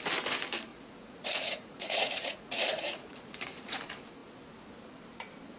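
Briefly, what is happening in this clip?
Dried guava leaves and a plastic bag crinkling and crackling as the leaves are handled and dropped into a glass jar.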